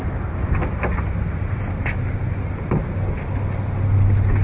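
A water-filled hard-sided cooler is tipped onto its side on concrete, with one sharp knock about three seconds in as it comes down. A steady low hum runs underneath and gets louder near the end.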